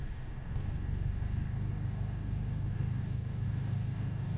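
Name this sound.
car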